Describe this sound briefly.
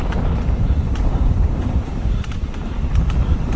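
Mountain bike descending a rough dirt trail, heard from a helmet-mounted camera: heavy wind buffeting the microphone and tyres rolling over dirt, with frequent knocks and rattles from the bike over bumps. The rush swells louder on the faster stretches.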